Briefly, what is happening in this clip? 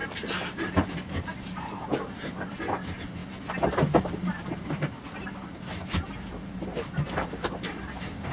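A man panting and breathing hard from the effort of repeated sit-to-stand squats.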